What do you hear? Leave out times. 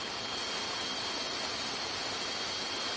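Rushing stream water, a steady even noise, with a thin steady high whine running over it for much of the time.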